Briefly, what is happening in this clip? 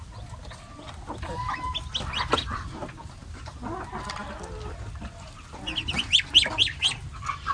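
Young goslings peeping and calling on and off, with scattered sharp taps.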